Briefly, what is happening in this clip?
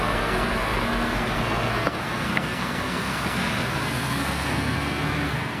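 Several semi-trucks' diesel engines running through open exhaust pipes as they pull away and drive past, one after another.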